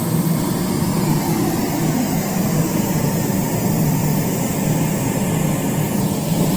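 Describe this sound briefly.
Loud, steady, hissing test noise played through newly built UAP speaker boxes during a response check.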